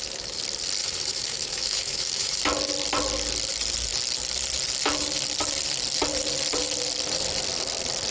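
Bicycle freewheel hub ratcheting in a fast, steady buzz as the wheel coasts. Sharp clicks that ring briefly come in three pairs, each about half a second apart, a few seconds into the sound.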